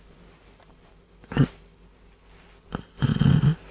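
A man breathing in his sleep: a short snort about one and a half seconds in, then a longer, low snore a little after three seconds.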